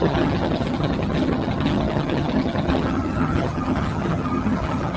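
Front-loading washing machine running hard under overvoltage (400 V, far beyond its rating), a loud steady mechanical rumble and rattle as the machine rocks on its feet.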